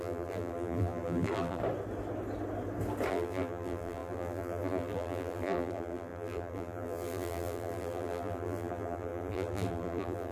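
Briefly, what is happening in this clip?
Fish containers being handled: a handful of separate knocks and clunks.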